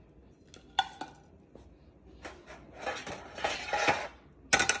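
Kitchenware clatter on a metal baking tray: a sharp clink about a second in, then scraping and rubbing, and a loud clatter near the end.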